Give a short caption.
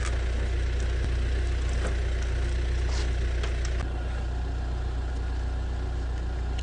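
An engine idling with a steady low hum throughout.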